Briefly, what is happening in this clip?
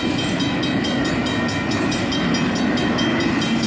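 Double-stack intermodal well cars of a freight train rolling steadily past, a continuous rumble of steel wheels on rail. The grade-crossing bells keep ringing over it without a break.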